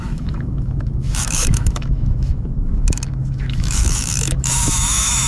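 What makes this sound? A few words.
fishing reel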